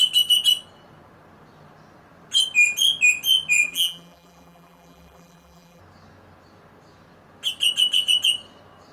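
Eastern rosella calling in three bursts of rapid piping whistles, each about a second long. The first and last are quick strings of repeated notes on one pitch. The middle burst, near the middle of the stretch, is longer and its notes alternate between a higher and a lower pitch.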